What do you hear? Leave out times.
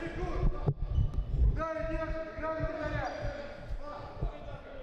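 Futsal ball being kicked and bouncing on a wooden indoor court.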